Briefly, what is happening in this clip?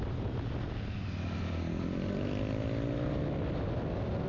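Triumph Street Triple RS 765's three-cylinder engine heard from on board, revving between roughly 5,000 and 8,500 rpm: its pitch rises several times as it accelerates out of corners and falls as it slows. Wind and road noise run underneath.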